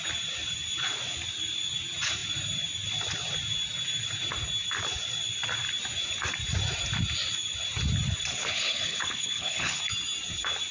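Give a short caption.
A steady, high-pitched whine runs through the outdoor background, with scattered light clicks and a few soft low thumps.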